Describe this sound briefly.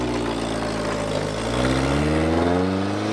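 A 1974 Toyota Celica's 18R-C 2-litre four-cylinder engine pulling hard under acceleration.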